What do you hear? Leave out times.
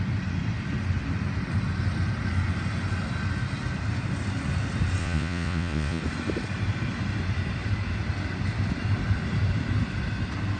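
CSX double-stack intermodal train's container cars rolling past, a steady rumble of steel wheels on the rails.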